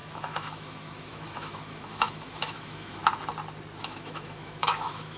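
Kitchen knife cutting a tomato on a cutting board: irregular sharp taps as the blade meets the board, about nine spread through.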